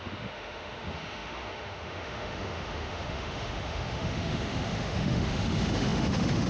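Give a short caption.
Boeing 767-300F freighter's jet engines on landing rollout on a wet runway.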